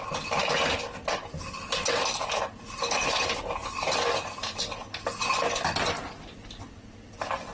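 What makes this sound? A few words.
food grinder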